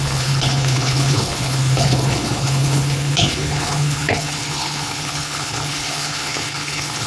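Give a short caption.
Beans and chopped vegetables sizzling in olive oil in a pot, being sautéed to soften, stirred with a wooden spoon that knocks irregularly against the pot.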